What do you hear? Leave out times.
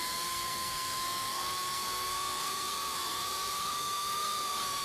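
Geprc Cinelog35 FPV quadcopter's brushless motors and propellers whining at a steady, high pitch that creeps slowly upward as the throttle rises, over a steady rush of air noise.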